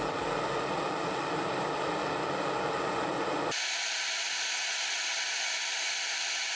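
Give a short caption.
Steady hissing rush of a butane blowtorch flame burning into floral foam.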